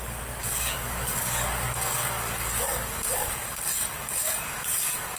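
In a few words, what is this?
whetstone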